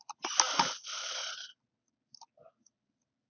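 Computer mouse clicks and faint ticks, with a short stretch of breathy, rustling noise about half a second in.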